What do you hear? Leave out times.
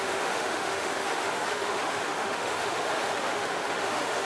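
Class 37 diesel locomotive's English Electric V12 engine working hard at the head of the train, heard from a carriage window together with steady rail and wheel noise.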